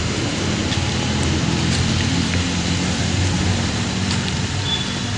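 Steady outdoor background noise, an even hiss over a low hum, with a few faint ticks scattered through it.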